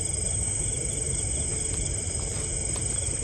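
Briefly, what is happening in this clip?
Insects droning steadily at a high pitch, with a low rumble underneath.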